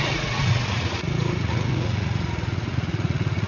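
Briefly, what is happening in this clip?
Heavy truck engines running. A loaded truck drives past first.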